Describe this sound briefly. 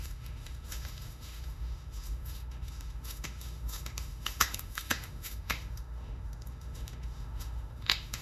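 Sticky blue slime mixed with Play-Doh being kneaded and pulled by hand.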